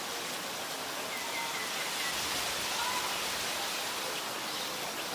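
Steady outdoor background hiss with a few faint, short chirps.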